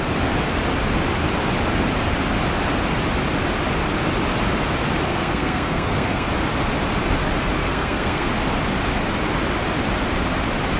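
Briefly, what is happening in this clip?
St. Louis River rapids running high, a steady rush of whitewater pouring over and between rock ledges.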